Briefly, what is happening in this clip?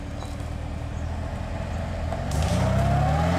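Off-road 4x4 engines revving up and falling back over and over while pushing through deep mud.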